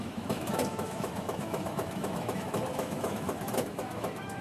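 Latte art cappuccino vending machine working through its brewing cycle. The inner mechanism runs with rapid, irregular clicking and clattering, starting about half a second in and easing off near the end.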